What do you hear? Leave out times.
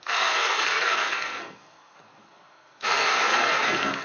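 Reciprocating saw with a metal-cutting blade cutting through the bolt of a jammed car door lock.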